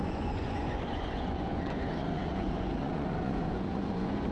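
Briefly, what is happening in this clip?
Go-kart engine heard from on board, running hard through a lap, its pitch rising and falling repeatedly as the kart accelerates out of corners and lifts into them.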